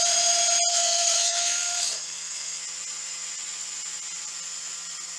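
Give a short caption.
Landing-gear retract units of a 1/12-scale RC Fairchild C-119G model extending the gear, their small motors giving a steady mechanical whine like a drill.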